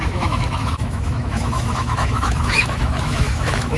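American bully dog panting quietly.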